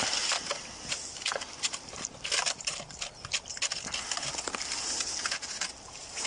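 Two cats eating meat from a clear plastic tub on snow: faint, irregular clicking and smacking of chewing. The tub knocks once as it is set down at the start.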